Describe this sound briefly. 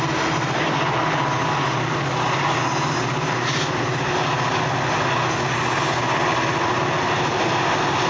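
Diesel engines of BNSF EMD SD40-2 freight locomotives running in a loud, steady drone as the train rolls past, with the rumble of the train on the rails mixed in.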